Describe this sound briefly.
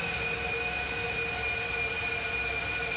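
Electric motor whine with several steady high tones over a low hum.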